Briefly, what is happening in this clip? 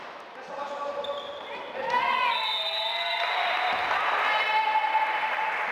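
Volleyball being hit during a rally, with sharp impacts echoing in a sports hall.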